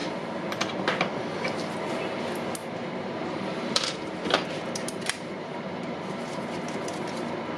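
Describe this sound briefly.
Irregular small clicks and taps of a screwdriver and screws as the housing of a cordless impact wrench is screwed back together, over a steady background hum.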